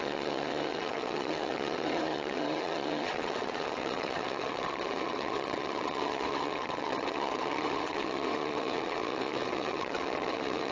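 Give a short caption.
Honda CR250 single-cylinder two-stroke motocross engine running under way, its pitch sweeping up and down again and again with the throttle.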